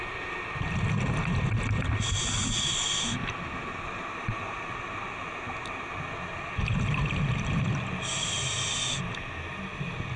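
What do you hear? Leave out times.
Scuba diver breathing through a regulator underwater.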